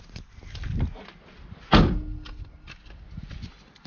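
Knocks and shuffling from moving about inside a stripped car cabin, with one sharp, loud knock against the car body about two seconds in that rings briefly, then a few lighter knocks.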